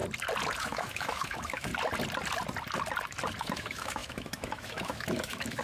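Water splashing and trickling as hands rub and turn peeled green mangoes in a metal basin of water, a quick, irregular run of small splashes.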